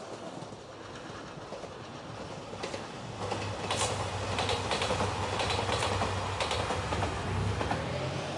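JR Shikoku 2700 series diesel railcar train passing close by: diesel engines running under a steady rush of train noise, with wheels clicking over rail joints as it goes past. It grows louder, then fades as it draws away, with a faint rising engine note near the end.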